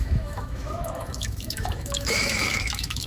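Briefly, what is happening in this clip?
Water dripping and splashing from a boiler drain valve into a bucket as a hydronic heating loop is drained.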